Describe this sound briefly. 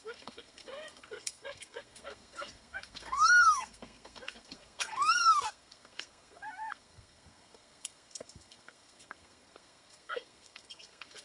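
Newborn kittens under two weeks old mewing: about a dozen short, high-pitched squeaky cries that rise and fall, spaced irregularly.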